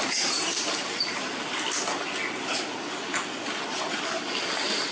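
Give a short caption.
Baby macaque making a few short, faint cries and squeaks.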